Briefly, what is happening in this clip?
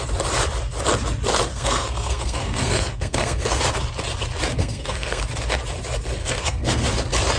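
Thin plastic tablecloth sheeting rustling and crinkling in irregular bursts as its folded layers are pulled apart and fluffed by hand into a pom-pom.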